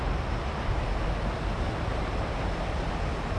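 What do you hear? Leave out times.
Many small fountain jets splashing steadily into a pond, a continuous rushing of water.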